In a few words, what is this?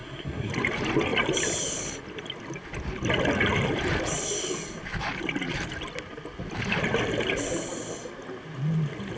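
water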